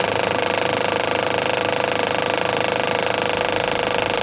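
Film projector running: a steady, rapid mechanical clatter of the film advancing through the gate.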